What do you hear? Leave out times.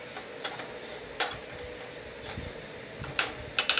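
Steel ladle clinking and scraping against a black kadai as food is stirred: scattered sharp clicks.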